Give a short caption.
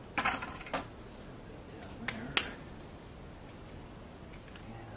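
Crickets chirring in one steady high tone.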